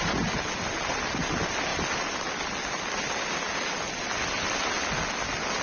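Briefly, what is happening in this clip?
Floodwater rushing across a road: a steady, noisy rush of moving water.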